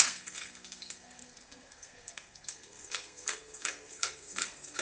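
Pepper mill being twisted by hand to grind peppercorns: a run of short, dry grinding crunches that settle into a steady rhythm of about two or three a second from about halfway through.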